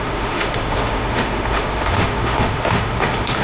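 Light, irregular clicks of a screwdriver working loose the captive screw on a laptop's plastic hard-drive cover, with the sharpest clicks in the second half.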